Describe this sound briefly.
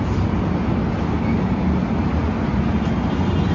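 Road traffic.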